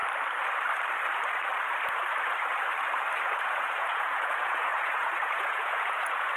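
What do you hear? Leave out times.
Mountain stream running over rocks: a steady, even rush of water with no change, with a few faint clicks.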